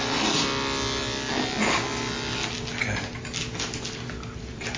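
Electric dog grooming clippers running with a steady buzz, which fades out about two and a half seconds in. Scattered clicks and scuffles follow as the dog is handled on the table.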